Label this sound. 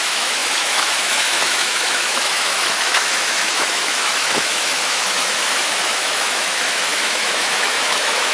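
stream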